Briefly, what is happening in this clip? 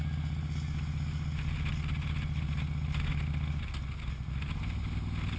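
Cruiser motorcycle engine running steadily at road speed, heard from the bike with wind and road noise.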